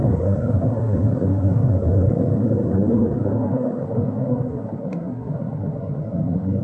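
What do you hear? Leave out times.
Jet engines of a five-plane formation of F/A-18 Hornets flying past.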